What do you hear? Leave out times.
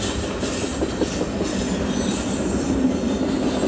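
Cars of a Union Pacific mixed freight train rolling by on curved track: a steady rumble and clatter of steel wheels on rail.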